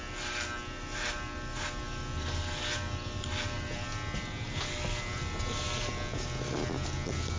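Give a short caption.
Electric hair clippers running with a steady buzz, broken by repeated rasping strokes as the blades cut through short hair.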